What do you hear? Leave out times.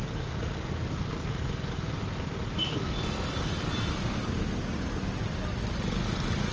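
Motorcycle riding in slow city traffic: a steady low rumble of engine and wind on the camera microphone.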